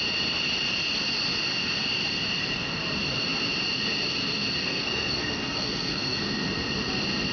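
Fighter jet engines running at idle on the ramp: a steady, loud, high-pitched turbine whine over an even rush of jet noise.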